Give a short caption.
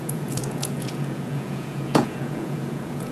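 Hands handling soft boiled potatoes in a glass bowl: small moist squishing and faint scattered ticks.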